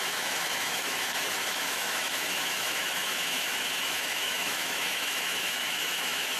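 Sandpaper rubbed by hand over the old finish of an ash-veneered chipboard cabinet door, a steady scratchy hiss.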